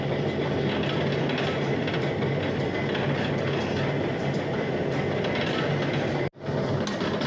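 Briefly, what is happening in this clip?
Manual lathe running, a steady mechanical gear noise with light rattling clicks.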